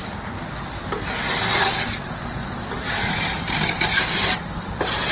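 Small hand plane shaving the wooden leading edge of a model aircraft wing: a run of light, faint strokes, each about a second long, with brief pauses between.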